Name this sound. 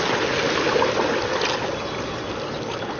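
water lapping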